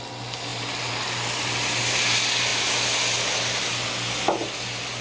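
White wine poured into a hot copper sauté pan of shallots in butter, sizzling and hissing as it hits the pan and steams, over a steady low hum. A short light knock comes about four and a half seconds in.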